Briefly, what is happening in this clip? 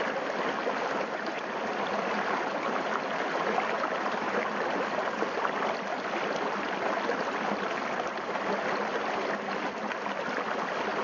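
Small stream running and splashing over rocks, a steady babble of water heard right at water level.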